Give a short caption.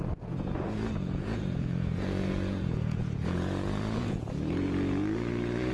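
YCF S147 flat-track bike's single-cylinder engine running under hard riding, its pitch rising and falling several times as the throttle is opened and closed through the turns, heard from on board.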